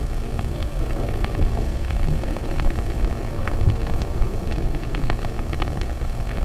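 Underwater recording: a steady low rumble of water moving against the camera, with scattered sharp clicks and crackles, a few louder ones in the second half.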